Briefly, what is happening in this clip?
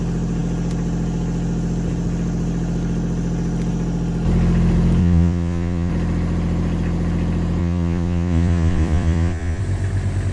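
Farm machinery engine idling steadily, with a low, even hum.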